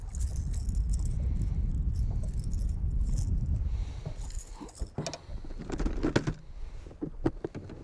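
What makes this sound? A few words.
tackle box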